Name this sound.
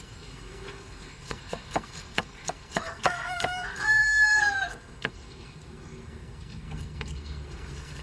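rooster, sizzling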